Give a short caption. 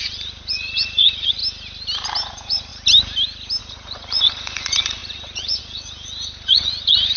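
Many small birds chirping and twittering together throughout.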